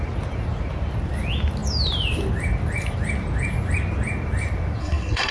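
A songbird singing: a high whistled note sliding down, followed by a run of about seven short repeated notes at roughly three a second, over a steady low outdoor rumble. A sharp click sounds near the end.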